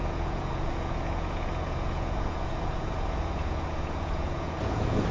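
AMD Radeon R9 290X reference blower-style cooler fan running at 25% speed: a steady, fairly quiet whooshing hum with a few low steady tones. Not too bad, a noise you could listen to.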